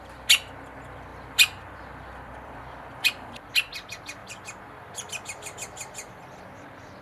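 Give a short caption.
Middle spotted woodpecker nestling calling from its tree-hole nest.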